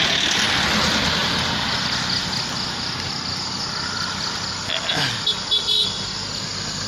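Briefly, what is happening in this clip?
Road vehicles passing one after another, each swelling up and fading.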